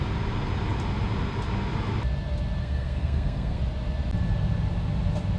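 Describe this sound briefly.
Steady low rumble of an airliner cabin.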